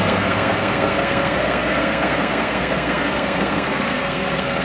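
An engine running steadily at idle, with a few sharp clicks near the end.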